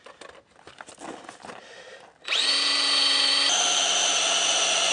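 DeWalt 20-volt cordless drill starting up about halfway through and running with a loud, steady whine as its long bit bores a pilot hole into a hard bowling ball. Before it starts there are light clicks and scraping.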